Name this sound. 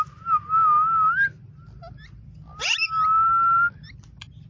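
parrot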